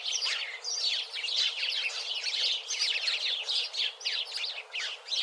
Sound effects > Animals
birds sparrows 2
Sparrow bird singing
nature, birds, nuthatch